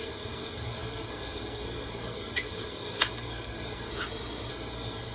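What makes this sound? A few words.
cutlery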